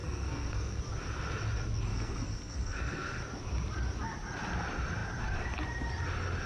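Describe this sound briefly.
Heavy, rapid breathing of a mountain biker straining up a steep climb.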